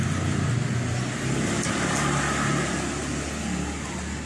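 A motor vehicle engine running steadily with a low hum, fading away over the last couple of seconds. Two faint clicks come about one and a half seconds in.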